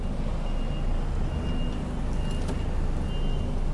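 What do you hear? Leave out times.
Tractor-trailer truck reversing slowly: its reversing alarm beeps at an even rate over the steady low running of the diesel engine, with a few short clicks now and then.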